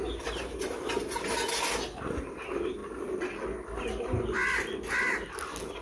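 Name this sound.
crow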